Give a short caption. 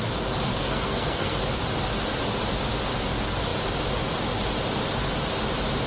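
Steady rushing cockpit noise of a Boeing 737 on final approach: airflow around the flight deck mixed with engine noise, unbroken and even.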